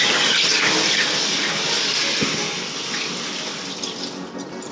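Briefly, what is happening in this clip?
Water spraying from a handheld hose nozzle over a wet cat's coat and onto the grooming tub while rinsing out shampoo.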